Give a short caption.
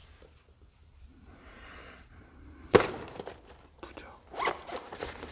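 Close, crackly rustling and clicking noises.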